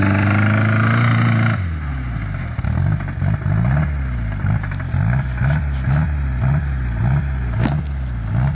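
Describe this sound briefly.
Off-road buggy's engine revving as it drives on dirt.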